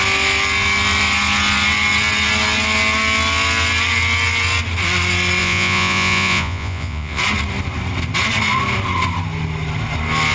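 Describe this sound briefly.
Spec Miata's four-cylinder engine at racing speed, heard from inside the cockpit.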